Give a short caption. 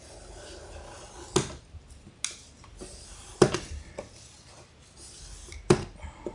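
Utility knife scoring a sun visor panel.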